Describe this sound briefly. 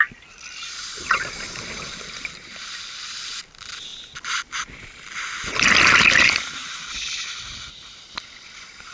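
Scuba regulator exhaust bubbles heard underwater.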